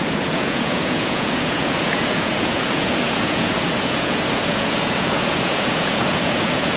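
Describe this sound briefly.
Shoal Creek rushing steadily over shallow, rocky riffles.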